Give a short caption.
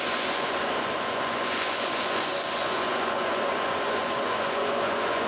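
Summit 36DC heavy-duty engine lathe running in high gear, its 35-1/2 inch four-jaw chuck spinning at about 110 RPM: a steady mechanical running noise with a constant thin whine.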